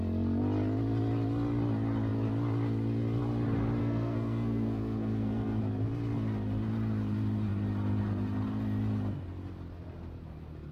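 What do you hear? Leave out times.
Polaris Outlaw 525 sport ATV engine running under steady throttle.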